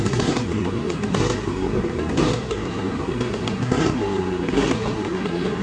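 Kawasaki KMX125 two-stroke single-cylinder engine running on its first start-up with an aftermarket V-Force reed valve fitted. It is blipped on the throttle repeatedly, rising in a short surge about once a second.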